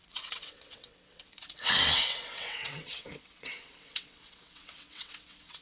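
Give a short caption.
Small plastic clicks and rattles from a Transformers Generations Goldfire toy car being handled as its stuck door panels are forced loose. The clicks come irregularly throughout.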